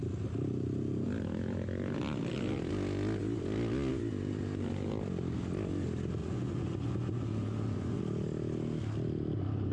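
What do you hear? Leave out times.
Sport quad's engine running under throttle on a trail.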